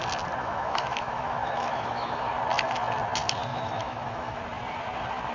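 A few light, irregular crunching steps on leaf litter over a steady outdoor hiss.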